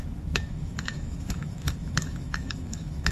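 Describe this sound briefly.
Small metal carburetor parts and a screwdriver handled on a shop towel: scattered light clicks and taps.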